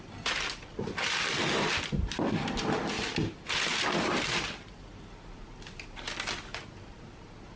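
Sheet of baking parchment rustling and crinkling in several loud bursts as it is spread out and pressed flat by hand, for about four seconds. After that, a few faint light taps as sugar-coated candied orange peel sticks are set down on the paper.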